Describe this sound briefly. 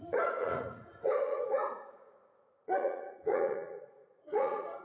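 Golden retriever barking at its owner, who lies motionless on the floor.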